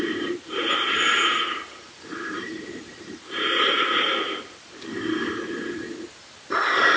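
A woman's slow, faint breathing as she holds a core-strengthening yoga pose with her legs lifted: about six audible breaths in and out, each lasting roughly a second, with short pauses between.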